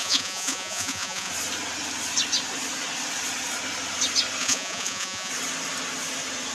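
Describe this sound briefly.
Hand milking a cow: jets of milk squirting from the teat into a steel bucket of frothy milk, a steady hiss.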